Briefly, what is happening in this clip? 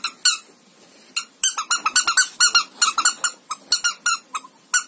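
Rubber squeaky toy mouse for cats squeezed by hand: one squeak.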